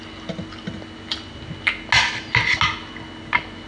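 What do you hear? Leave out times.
Close-up eating sounds.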